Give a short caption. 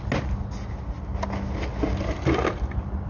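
A run of sharp knocks and chops from hand tools and pot being worked at a planting hole.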